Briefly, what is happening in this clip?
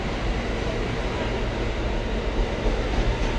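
New York City subway N train pulling into the station.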